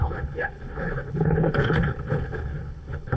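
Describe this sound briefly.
Muffled, unclear voices mixed with frequent clicks and knocks of handling noise on a microphone, over a faint steady low hum.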